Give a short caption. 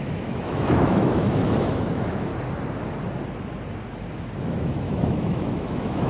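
Sea waves breaking on the beach.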